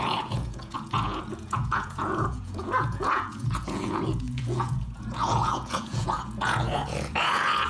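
American pit bull terrier puppies growling as they tug and chew at a chunk of raw meat on bone, a low continuous growl under irregular bursts of snarling and chewing. Loudest near the end.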